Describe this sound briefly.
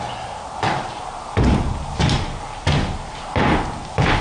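A homemade dolly on stiff, ungreased metal casters, loaded with a stack of four-by-eight sheets, being shoved across a wooden floor in fits and starts: low rumbling of the casters rolling, broken by repeated knocks and clunks. It is hard to roll because the casters have never been greased or oiled and don't swivel easily.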